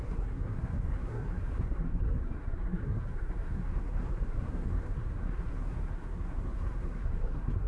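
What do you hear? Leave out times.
Car driving at a steady speed with a window open: a steady low rumble of wind buffeting and road noise.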